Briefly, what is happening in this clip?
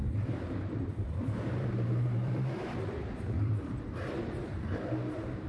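Monster truck engines revving and running, the engine note rising and falling.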